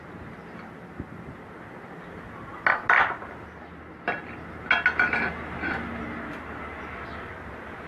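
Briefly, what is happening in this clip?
Steel parts clinking and knocking as a bearing plate is handled and fitted against a welded steel gearbox housing: a few scattered metallic strikes.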